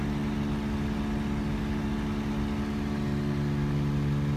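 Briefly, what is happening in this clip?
Cessna 206 floatplane's six-cylinder piston engine and propeller running steadily at low taxi power on the water, heard from inside the cabin.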